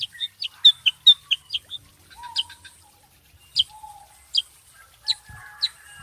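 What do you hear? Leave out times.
Black-headed bulbul (kutilang sutra) singing.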